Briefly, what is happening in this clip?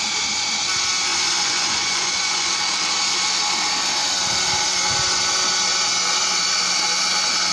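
Electric motor of an AXXAIR CC122 orbital pipe cutter running with a steady whine while its cutting head is turned around the pipe to cut it.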